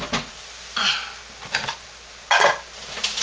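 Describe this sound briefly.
Things being moved and set down on a table.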